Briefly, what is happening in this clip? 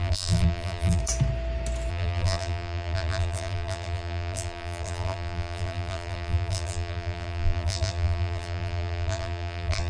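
Irregular sharp clicks and small snaps of a metal pick tool prying and breaking leftover bits of plastic off a 3D-printed part.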